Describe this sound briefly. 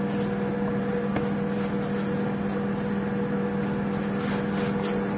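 Soft rubbing of suet dumpling dough being rolled into balls between floured palms, a run of faint brushing strokes over a steady low hum.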